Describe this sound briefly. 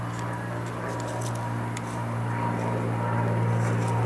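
Cessna 182S single-engine propeller airplane flying overhead.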